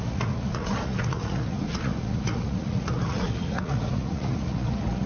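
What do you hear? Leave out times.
Metal ladle stirring and scraping through thick simmering butter chicken gravy in a metal pan on a gas stove.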